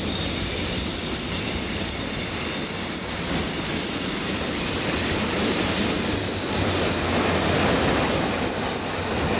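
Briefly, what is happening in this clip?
Freight train of rail tank wagons rolling past close by, a steady loud rumble of wheels on the track.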